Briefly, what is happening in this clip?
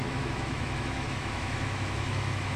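Large diesel farm machinery engine running steadily, a deep even hum.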